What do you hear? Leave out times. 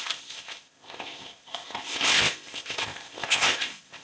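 Newspaper and glossy advertising flyers being torn by hand into strips.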